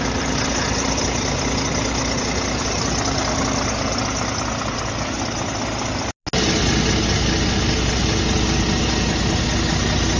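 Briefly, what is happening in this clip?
Scania R450's 13-litre straight-six diesel idling steadily.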